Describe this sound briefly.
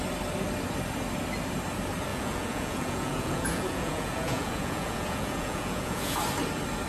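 1998 Studer S30-1 cylindrical grinder running under power: a steady mechanical rumble and hiss with a faint steady tone. A few light clicks and knocks come on top.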